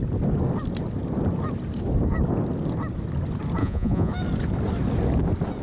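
Geese honking repeatedly from the water ahead, a short call every half second or so, with a louder, fuller honk about four seconds in as birds splash up off the water. Steady wind buffets the microphone underneath.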